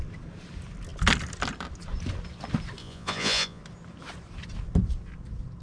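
Knocks and clatter of fishing rods and gear being handled on a bass boat's deck, several sharp knocks spread through, over a steady low hum.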